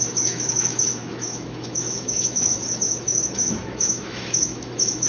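Crickets chirping in an even, high-pitched pulsing rhythm of about three or four chirps a second, pausing briefly a couple of times, over a low steady hum.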